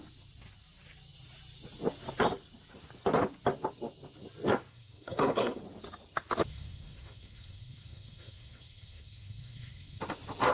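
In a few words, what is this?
knocking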